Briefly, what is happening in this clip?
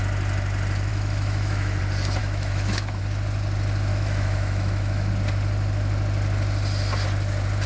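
Tractor engine running steadily at constant speed, driving the hydraulic pump of a PTO-powered backhoe while it digs. Scattered cracks and clicks come from the bucket tearing through soil and roots.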